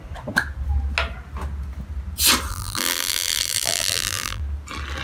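Aerosol can of shaving foam spraying into a plastic bowl: a short spurt, then a longer hiss of about a second and a half that fades out. A few light clicks come before it.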